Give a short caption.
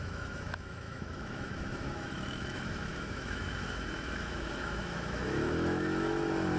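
ATV engine running under throttle on a dirt trail.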